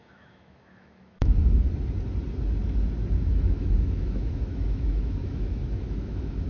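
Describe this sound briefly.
A quiet stretch with a faint steady hum.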